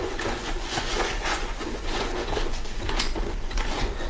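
Hands handling the inside of a motorcycle helmet, pushing the padded fabric lining and a plastic clamp into place: soft rustling with scattered small clicks and scrapes.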